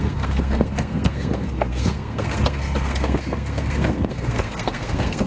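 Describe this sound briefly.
A slowly moving car's low engine rumble and tyre noise, with many crackling clicks.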